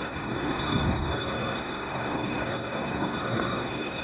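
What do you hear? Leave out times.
Level-crossing warning bell ringing steadily as the red lights flash and the barriers come down, warning that a train is approaching.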